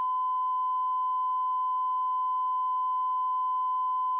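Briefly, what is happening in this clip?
Steady 1 kHz line-up tone, the reference tone that accompanies a grey-scale test pattern at the head of a videotape. It holds one pitch and level, with fainter higher tones above it.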